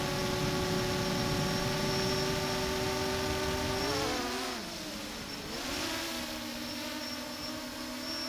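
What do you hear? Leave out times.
The eight brushless motors and propellers of an X8 octocopter FPV cinelifter (Brotherhobby motors, Master Airscrew props) give a steady, buzzing whine.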